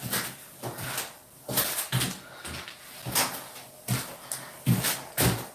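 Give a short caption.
Plastic squeeze bottles of acrylic paint being set down one by one on a table, a string of irregular light knocks and clatters.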